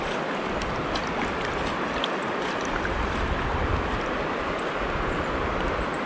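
Steady rushing of a flowing creek's water around the angler, with an uneven low rumble beneath it.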